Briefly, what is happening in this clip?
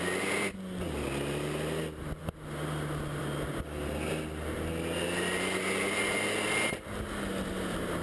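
Renault Mégane RS 265 Cup's turbocharged 2.0-litre four-cylinder exhaust heard close to the tailpipe as the car drives. The engine note climbs under acceleration and drops sharply at each gear change or lift-off, several times, with stretches of gently rising and falling revs between.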